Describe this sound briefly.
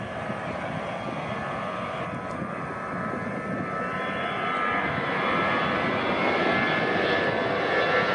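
Twin-engine jet airliner on its takeoff roll, its turbofan engines at takeoff thrust: a steady rush that grows louder as it speeds past, with the engines' whine falling in pitch as it goes by.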